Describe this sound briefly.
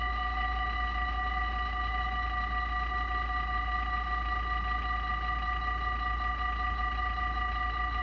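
Dutch level-crossing warning bells ringing continuously at a fast, steady rate, sounding for an approaching train while the barriers lower.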